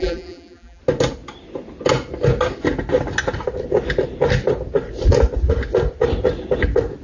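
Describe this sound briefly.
Screwdriver turning the ignition coil's screws down into a plastic GM HEI distributor cap: a run of small scattered clicks and scratches of the tool and screws, with two louder knocks.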